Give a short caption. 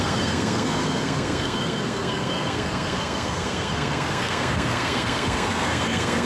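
Steady motor-vehicle engine and street traffic noise.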